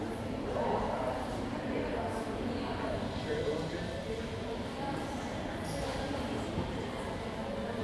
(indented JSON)
{
  "title": "Vilnius Airport, Rodūnios kl., Vilnius, Lithuania - Vilnius Airport terminal",
  "date": "2018-08-09 10:42:00",
  "description": "Basic airport terminal noise, people walking with baggage, talking. Airport announcements.\nRecorded with Zoom H2n, 2CH, handheld.",
  "latitude": "54.64",
  "longitude": "25.28",
  "altitude": "190",
  "timezone": "Europe/Vilnius"
}